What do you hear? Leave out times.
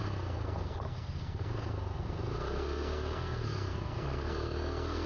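Motorcycle engine running hard, its revs rising and falling over and over, as on a rough off-road climb.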